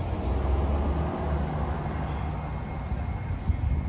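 Steady low rumble of vehicles on a street, with engine and traffic noise picked up on a phone microphone.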